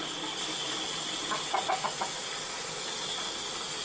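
Chicken clucking: three or four short clucks close together about one and a half seconds in, over a faint steady high hum.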